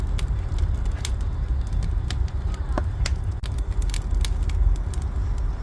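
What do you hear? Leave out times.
Wood fire crackling and popping irregularly over a low steady rumble, the logs burning beneath oysters grilling in the shell.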